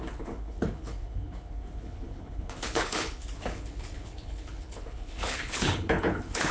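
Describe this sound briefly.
Thin wooden cutouts and scrap being pulled off a CNC router's bed by hand and set down: repeated light wooden clacks and knocks with some scraping, as pieces held down to the board are pried loose.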